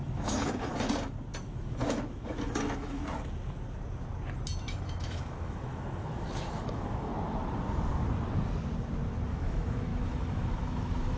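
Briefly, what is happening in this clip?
Steady low rumble of a truck engine idling.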